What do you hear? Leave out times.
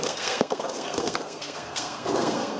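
Pachinko machine frame being pulled apart by hand with pliers and a screwdriver: steady clattering and scraping of plastic trim parts, with many clicks and screws rattling in a plastic tub. Thin high squeaks come and go as the plastic pieces rub.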